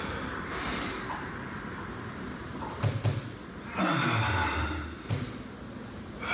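A man breathing hard while exercising, with four sharp, noisy breaths spaced unevenly. There are a few short low thumps in between.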